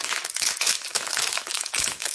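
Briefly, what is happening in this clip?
Plastic snack wrappers crinkling in the hands, with a plastic bag being torn open.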